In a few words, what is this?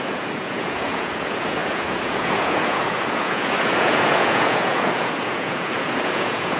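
ocean waves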